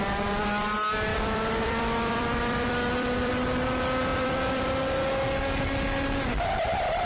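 IAME KA100 two-stroke kart engine pulling hard at high revs, its pitch climbing steadily for about six and a half seconds. Near the end the note breaks off and the revs drop sharply. There is a brief knock about half a second in.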